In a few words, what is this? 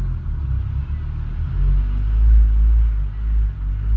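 vehicle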